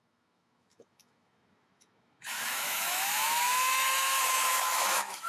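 Wild Badger 16-inch 40V cordless electric chainsaw starting suddenly a little under two and a half seconds in, its motor whining up to speed and running steadily as it cuts through a branch. About two and a half seconds later it is switched off and the whine falls away as the chain coasts to a stop.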